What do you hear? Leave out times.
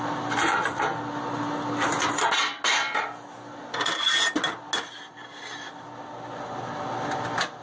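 Kitchen cookware being handled at an electric coil stove: a frying pan and spatula knocking and scraping, and the metal storage drawer under the oven rattling, in a string of sharp clatters over a faint steady hum.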